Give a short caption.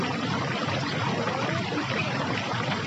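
Steady rushing of running water, even and unbroken.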